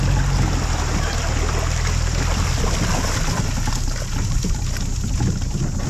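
Mercury four-stroke outboard motor running low at idle, a steady low hum that weakens about halfway through, with wind buffeting the microphone.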